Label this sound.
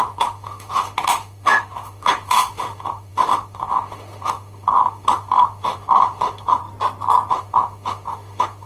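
snips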